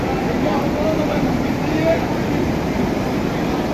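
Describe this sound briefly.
Fast-flowing floodwater rushing steadily through a flooded street, a continuous even rush of water.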